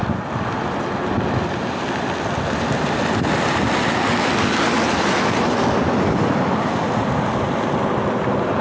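Shoreline ambience: a steady rush of wind and wave wash that swells for a few seconds near the middle, with a few faint knocks.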